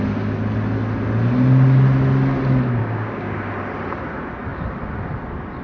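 An unseen motor vehicle's engine humming, rising in pitch and loudness about one and a half seconds in, then fading away by the middle, with road noise dying off after it.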